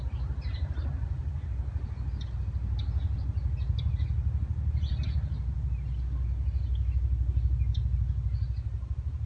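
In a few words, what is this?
birds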